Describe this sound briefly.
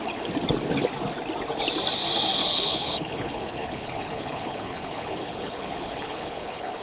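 Scuba diver's regulator breathing heard underwater.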